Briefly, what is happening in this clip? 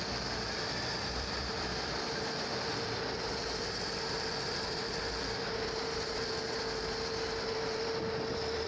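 Heavy machinery running steadily, with a constant mid-pitched hum over a hiss: a wheel loader pushing cement to the screw unloader's intake, and the unloader itself working, in a bulk carrier's steel cargo hold.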